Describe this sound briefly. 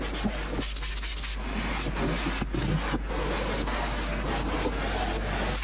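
White sponge rubbing and scrubbing over a car's plastic interior door panel and sill, a steady rasping wipe in uneven strokes.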